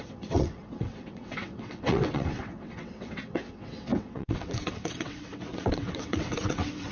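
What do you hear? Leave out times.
Household cleaning sounds at a wooden table: irregular knocks and clatters of small objects being picked up and set down, with crinkling and rustling of paper napkins or towels as the table is cleared and wiped.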